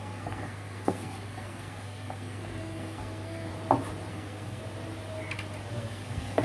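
A small kitchen knife slicing a carrot on a wooden cutting board, with a couple of sharp taps of the blade on the board, the louder one about three and a half seconds in, over a steady low hum. Near the end, low rumbling buffeting on the microphone.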